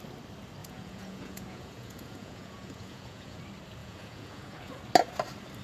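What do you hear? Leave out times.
Thekua frying in hot oil in a metal karahi, a steady faint sizzle.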